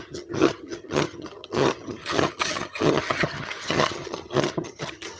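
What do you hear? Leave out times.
Close-up chewing of powdery blender-crushed ice.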